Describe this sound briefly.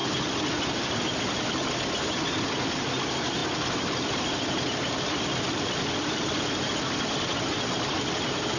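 Case 2166 combine running steadily while harvesting corn: an even, loud mechanical noise from the machine and its corn header, with a steady high whine over it.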